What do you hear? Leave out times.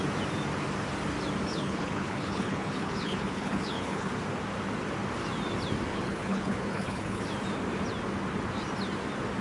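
Steady outdoor noise with a low, slowly wavering drone throughout.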